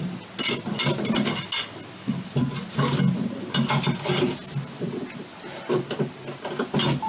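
Bar clamps being worked and tightened against a board on the wall: an irregular run of faint clicks and knocks from the clamp mechanism.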